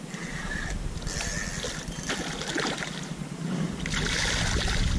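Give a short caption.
Hooked redfish thrashing at the surface of shallow creek water, splashing again and again as it fights the line.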